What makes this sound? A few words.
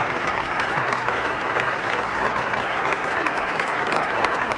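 applause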